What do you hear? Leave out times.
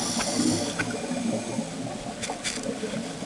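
Scuba diver's regulator breathing underwater, heard through the camera housing.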